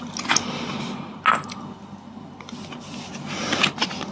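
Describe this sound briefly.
Plastic snack pouch of pickled chicken feet crinkling and tearing as it is opened by hand.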